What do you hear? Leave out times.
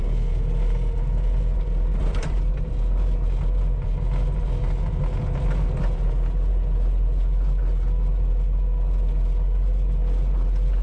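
A vehicle's engine running steadily while driving along a gravel driveway, heard from on board: a constant low rumble with a steady whine over it.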